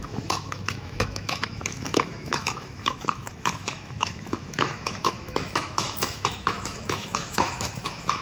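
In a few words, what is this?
horse hooves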